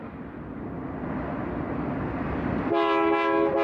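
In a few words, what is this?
freight train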